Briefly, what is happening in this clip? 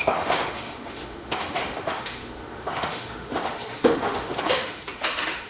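Kitchen clatter.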